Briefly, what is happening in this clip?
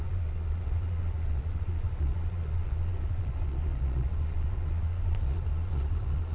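A vehicle engine idling steadily, a constant low rumble.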